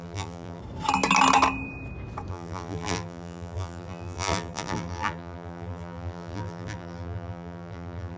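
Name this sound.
injection pump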